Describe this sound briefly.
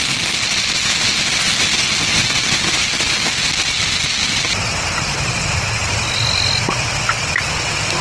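Pork sizzling on a grill over a wood campfire: a steady hiss that changes level abruptly at a few cuts.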